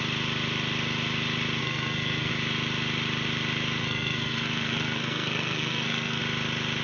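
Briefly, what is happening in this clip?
Small water-pump engine running steadily at a constant speed, pushing water down the hose into a hand-bored tube well as it is drilled.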